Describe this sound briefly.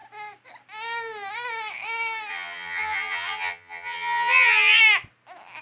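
A four-month-old baby crying.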